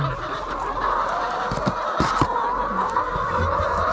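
A flock of laying hens clucking steadily and continuously, with a few short rustles and knocks from a hand searching the straw of a plastic nest box.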